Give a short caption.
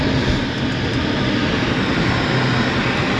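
Steady road noise heard inside a moving car: tyres hissing on wet pavement over a low engine hum.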